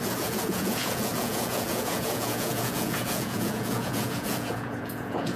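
Paint roller being rolled over a wall: a steady rubbing with a fast, even rhythm.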